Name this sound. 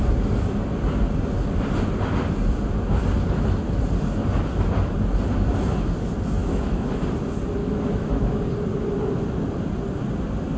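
subway train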